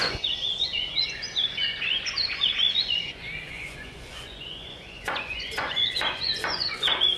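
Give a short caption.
Birds chirping and singing in the background, with scattered knocks and clicks from kitchen work.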